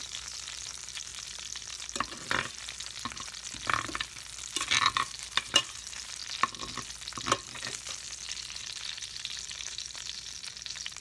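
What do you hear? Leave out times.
Oil sizzling in a stainless steel skillet while a metal spoon clinks and scrapes against the pan, scooping out fried peppers and onions.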